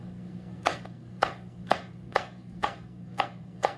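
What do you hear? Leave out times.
Santoku-style kitchen knife chopping a jalapeño pepper on a plastic cutting board: a few spaced knocks.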